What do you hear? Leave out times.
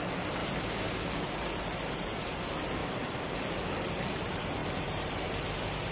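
Steady, dense machine noise from coil nail production machines running in a workshop.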